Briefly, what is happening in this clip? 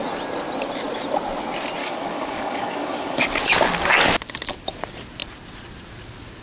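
Lakeside water sounds: a steady wash of small water noise.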